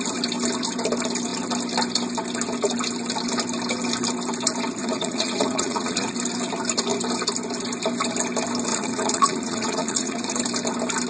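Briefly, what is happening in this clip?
Aquarium filter's water return pouring steadily into the tank, a constant splashing flow.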